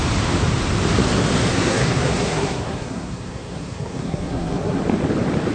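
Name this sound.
ocean waves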